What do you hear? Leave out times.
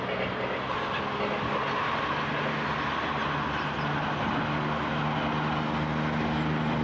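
A train passing.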